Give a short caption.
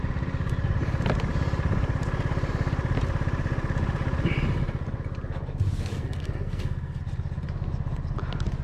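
An engine running steadily at idle, with scattered clicks and scraping over it.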